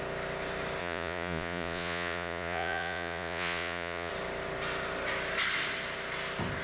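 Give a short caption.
Ice hockey rink sounds.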